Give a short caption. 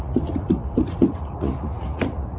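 Night insect chorus.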